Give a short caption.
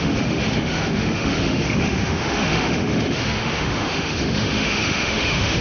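The twin Pratt & Whitney Canada PW123AF turboprop engines of a Bombardier CL-415 water bomber run at taxi power, giving a steady propeller drone with a turbine whine.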